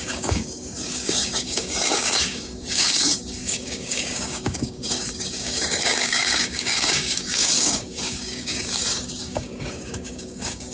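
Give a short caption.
Brown dry floral foam (Sahara type) being crushed and squeezed between gloved fingers: dense crunching and crackling that comes in repeated bursts as the block gives way.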